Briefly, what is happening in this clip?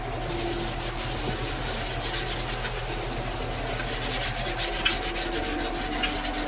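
A hand rubbing over the finished surface of a monkeypod (acacia) bowl mounted on the lathe, a soft steady rubbing with small ticks.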